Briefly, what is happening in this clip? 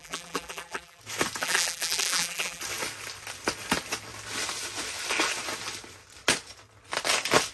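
Packing material being handled and pulled away during an unboxing: irregular crinkling, rustling and tearing.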